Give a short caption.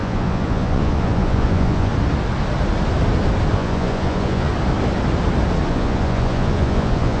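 Steady rush of a waterfall, a flooded muddy river pouring over rock ledges.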